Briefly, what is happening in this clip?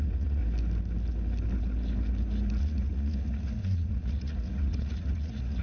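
Snowmobile running steadily at speed, heard from aboard the machine, with a constant deep rumble.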